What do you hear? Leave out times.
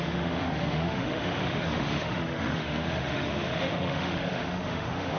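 Motocross motorcycle engines running hard, their pitch rising and falling continually as the throttle is worked.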